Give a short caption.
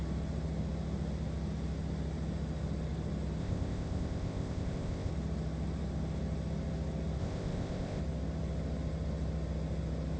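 Light aircraft's propeller engine droning steadily, heard from inside the cabin.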